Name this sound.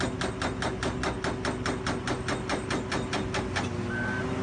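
hydraulic breaker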